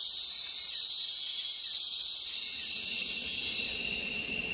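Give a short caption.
Rainforest insect chorus: a dense high buzzing that swells and eases in waves.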